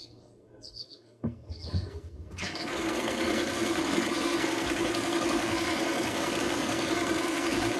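Singer 319W sewing machine starting up about two and a half seconds in and running at a steady speed, sewing a straight stitch through fabric with a steady hum. Before it starts, a single knock is heard about one and a half seconds in.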